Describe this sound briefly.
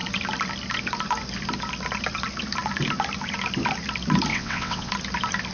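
Ceramic pet drinking fountain running: a stream of water from the spout trickling and splashing into the glazed bowl, with a steady patter of small drips.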